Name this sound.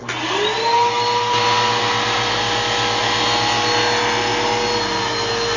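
vacuum cleaner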